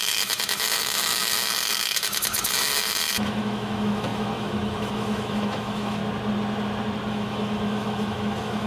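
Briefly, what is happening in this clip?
Hobart MIG welder stitch-welding a steel engine-mount bracket, in three runs of arc crackle and hiss.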